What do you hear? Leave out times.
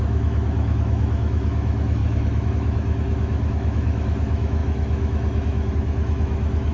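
Porsche 928's V8 idling steadily.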